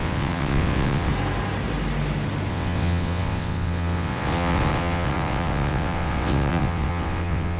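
Military cargo truck's engine running steadily as the truck pulls up, with a brief high brake squeal about two and a half seconds in and a sharp click a few seconds later.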